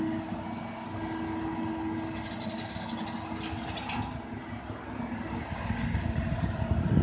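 Komatsu PC200 hydraulic excavator's diesel engine running steadily as it digs and lifts a bucket of mud, with a brief patch of fast clicking and rattling about one and a half to three and a half seconds in. The engine's low rumble grows louder near the end as the loaded arm swings up.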